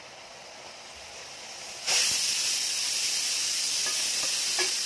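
Pressure cooker whistling: a loud, even steam hiss from the weight valve that starts suddenly about two seconds in and cuts off sharply near the end. It is the cooker's first whistle, the sign that it has reached pressure.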